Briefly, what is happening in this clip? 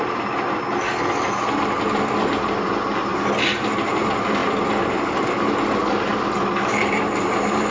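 Drill press motor running while its bit drills into a metal plate, with faint high squeals now and then.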